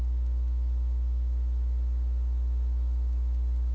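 Steady electrical mains hum: a loud low drone with fainter higher tones stacked above it, unchanging throughout.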